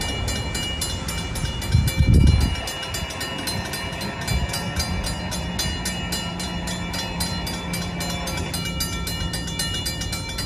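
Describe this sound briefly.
Railroad grade-crossing warning bells ringing in rapid, even strikes as the crossing activates and the gate arms come down, the sign of an approaching train.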